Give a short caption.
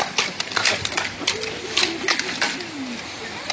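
Excited voices shouting, squealing and laughing.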